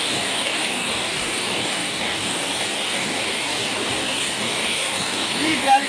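A waterfall pouring down stepped rock ledges into a pool: a loud, steady rush of falling water.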